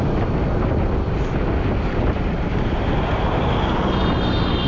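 Motorcycle running at road speed with heavy wind buffeting on the microphone, a steady dense rumble.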